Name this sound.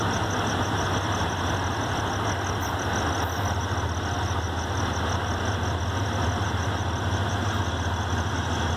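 diesel locomotive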